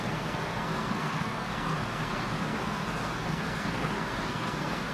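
Jacuzzi jets running: a steady rush of churning water, with a short click at the very start.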